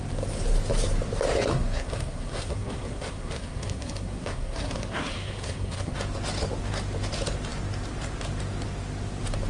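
Paperback manga volume being handled and its pages flipped by hand: a few louder paper rustles and taps a second or two in, then soft page flicks and riffles.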